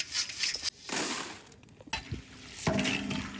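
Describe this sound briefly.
Deep-fried banana chips being turned and scooped with a perforated metal skimmer in a large wok.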